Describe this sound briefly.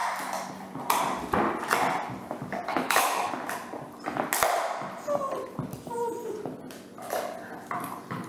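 German Shepherds gnawing on a hard chew, a steady irregular run of sharp clicks and cracks of teeth working on it.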